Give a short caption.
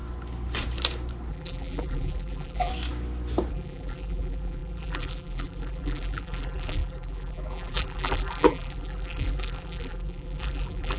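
Chinese cleaver blade cutting and scraping the eyes and leftover skin off a peeled pineapple held in the hand: irregular short cutting strokes.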